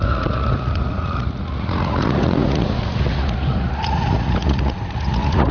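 ATV engine running under throttle with wind on the microphone, as the machine ploughs into muddy pond water and water washes around it.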